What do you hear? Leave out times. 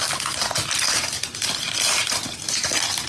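Foil wrapper of a Panini Prizm football card pack crackling and crinkling as it is torn open and the cards are pulled out, with a dense run of sharp crackles.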